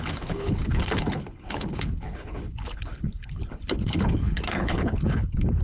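Clicks and knocks from fishing line and tackle being handled in a small wooden boat, over a low rumble of water and wind.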